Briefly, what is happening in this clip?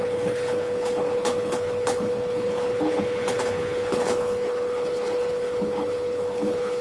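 Small neodymium magnetic balls clicking: a few sharp clicks scattered through as columns of balls are set on a hard table and a slab of balls is laid on top, over a faint steady tone.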